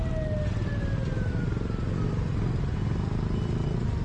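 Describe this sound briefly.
Congested road traffic at a crawl: motorcycle and auto-rickshaw engines running in a steady low haze.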